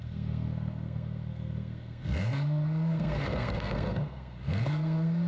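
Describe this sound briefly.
Mercedes-AMG CLS53's turbocharged 3.0-litre inline-six idling through a Fi valvetronic cat-back exhaust with its valves open.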